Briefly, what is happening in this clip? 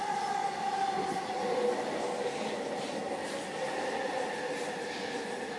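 Vancouver SkyTrain car running on its guideway: the steady whine of its linear induction motor over wheel and rolling noise. The whine drops slightly in pitch and fades as the train slows into a station.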